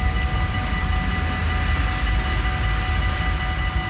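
Dutch automatic level-crossing warning bells ringing steadily over a low rumble.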